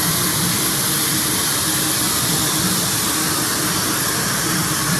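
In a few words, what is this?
vacuum gripper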